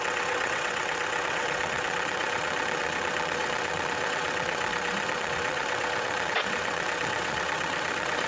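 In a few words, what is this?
train horn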